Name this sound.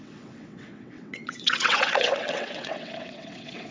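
liquid pouring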